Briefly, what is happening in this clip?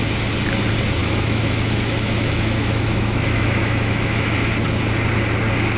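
Handheld gas torch burning steadily with an even hiss, its flame playing on a glass test tube.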